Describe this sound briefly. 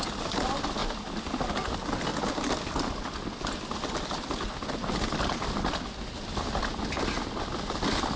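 Mountain bike descending a rough trail: tyres rumbling over the ground and the bike clattering and knocking constantly over bumps.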